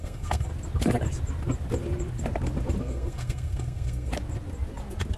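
Chunks of stone and rubble dropped by hand into a bucket: a few sharp knocks and clatters with gaps between them, the loudest about half a second in.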